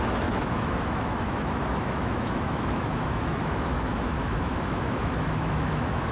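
Steady outdoor background noise, a low rumble with no clear single source, joined by a faint steady low hum over the last couple of seconds.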